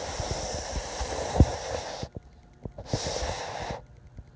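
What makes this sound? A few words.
paper bag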